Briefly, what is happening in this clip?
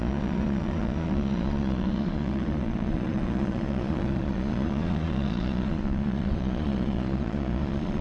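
Jetfoil's gas turbines and waterjets running at speed: a steady low drone with a faint high whine that drifts slightly in pitch.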